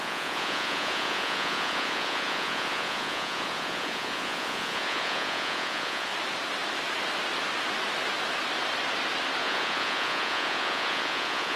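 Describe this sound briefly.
Steady rushing, hissing noise of water churned up by a large Ro-Ro cargo ship's propeller and thrusters as it manoeuvres to berth.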